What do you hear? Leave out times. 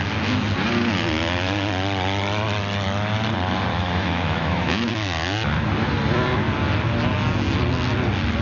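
Several 250 cc motocross bikes running on a dirt track, their engines overlapping and revving up and down continuously as the riders accelerate and shift.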